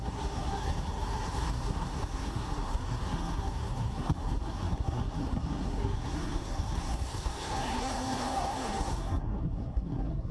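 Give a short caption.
FPV Raptor's electric motor and propeller whining in flight over heavy wind rush.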